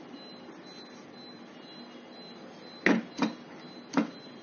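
Three sharp clicks from handling a screwdriver and wire connections: two close together about three seconds in, the third about a second later, over a faint steady hiss.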